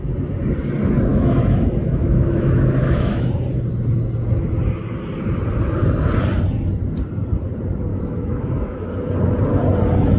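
Steady low rumble with a hiss that swells and fades every second or two, and a few faint clicks about seven seconds in.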